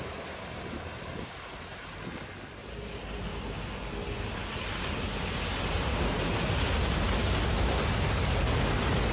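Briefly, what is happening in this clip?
Floodwater rushing and splashing, with wind buffeting the microphone.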